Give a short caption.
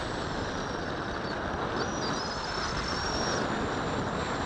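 Air rushing over an onboard camera on a model glider in flight: a steady wind roar with thin high whistles that slide up and down in pitch.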